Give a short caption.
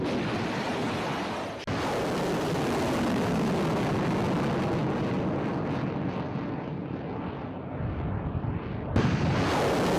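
Missile rocket motors firing at launch: a loud rushing roar that sweeps down in pitch as each missile climbs away. Several launches are cut together, so the roar changes abruptly at each cut.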